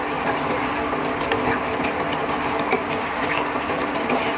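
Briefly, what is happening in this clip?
A thick, reduced tomato-sauce stew of pork, potatoes and carrots simmering in a nonstick wok with a steady sizzle, while a wooden spatula stirs it and clicks against the pan a few times.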